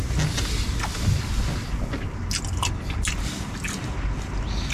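A man eating with a small spoon from a plastic food container: chewing and mouth sounds, with light clicks and scrapes of the spoon, over a low steady hum.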